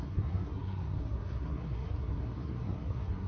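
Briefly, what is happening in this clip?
Boat engine running with a steady low drone, heard from on board, with a few faint high chirps.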